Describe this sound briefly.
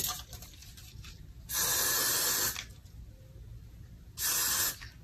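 Hairspray sprayed onto the hair in two bursts.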